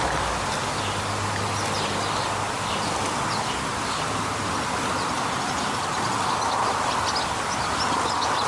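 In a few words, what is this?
blue tit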